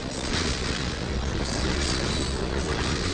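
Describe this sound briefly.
CSX mixed freight train rolling past close by: a steady rumble of steel wheels on rail with a continuous clatter of clicks as the car wheels run over rail joints.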